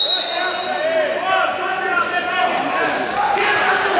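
A referee's whistle held in one long blast that fades away within the first second, followed by men's voices calling out across a large hall.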